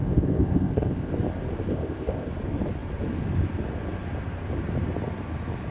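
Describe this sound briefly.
Diesel engines of a Komatsu GD655 motor grader and a LiuGong single-drum roller running with a steady low hum. Wind rumbles on the microphone.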